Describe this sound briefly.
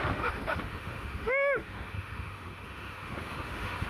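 Wind rushing over the microphone and road noise from a Honda Click 150 scooter riding along a road.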